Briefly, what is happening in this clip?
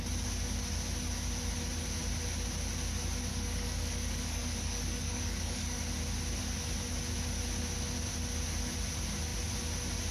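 Twin-turbo SMX ProMod race engine idling steadily on an engine dyno, a deep, even rumble.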